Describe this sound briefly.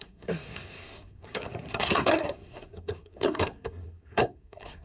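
Plastic clicks and rattles of a DVD case being handled and the disc being set onto the spindle of an onn. portable Blu-ray player.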